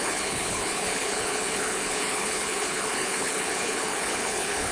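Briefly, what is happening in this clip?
Electric hair dryer running steadily, an even whoosh of blown air that does not change.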